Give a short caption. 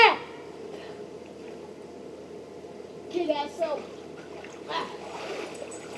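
A child's voice.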